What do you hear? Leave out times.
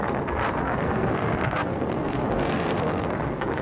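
Wind buffeting the microphone, a steady rushing noise with frequent short gusts, over choppy river water splashing against a granite bridge pier.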